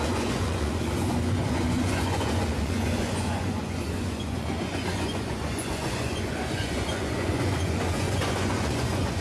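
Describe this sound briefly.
A freight train of autorack cars and double-stacked intermodal container cars rolling past close by, a steady rumble of steel wheels on the rails.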